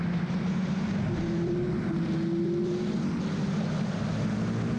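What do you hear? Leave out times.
Williams FW29 Formula 1 car's engine heard onboard while lapping at speed.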